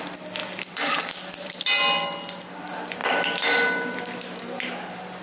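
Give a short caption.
Cashew nuts sizzling as they fry in hot fat in a metal kadai, with a metal spatula scraping and clinking against the pan as they are stirred.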